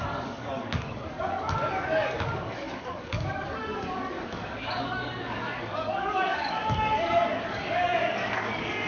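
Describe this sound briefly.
A basketball bouncing on a hardwood gym floor during play, a run of sharp thuds, with spectators' voices throughout.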